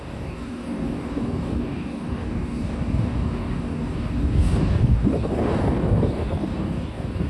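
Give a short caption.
Demolition excavators working on a building.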